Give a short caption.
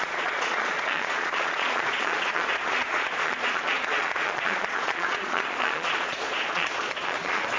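Audience applauding steadily.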